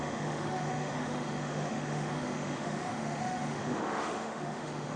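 Factory machinery running steadily with a low, pitched hum that cuts in and out, and a brief rush of noise about four seconds in.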